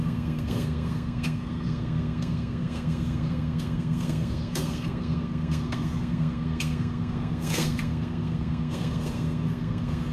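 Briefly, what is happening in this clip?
A steady low hum, like an idling engine or machine, runs throughout. Over it come a few scattered clinks of metal chopsticks and spoon against brass bowls, with eating sounds.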